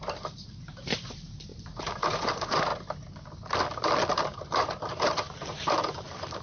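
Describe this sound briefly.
A trapped wild quail scrambling and fluttering inside a small wire-mesh trap cage.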